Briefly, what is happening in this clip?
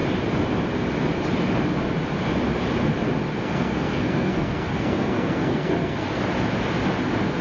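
Moskva 81-765 metro car under way, heard from inside the passenger saloon: a steady, dense rolling rumble of wheels on rail.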